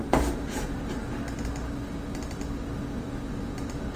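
Scattered light clicks from a computer mouse and keyboard: one sharper click just after the start, then a few small clusters. They sit over a steady low hum and hiss.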